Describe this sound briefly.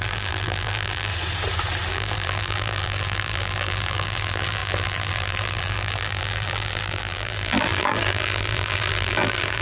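Spaghetti sizzling steadily in a nonstick frying pan.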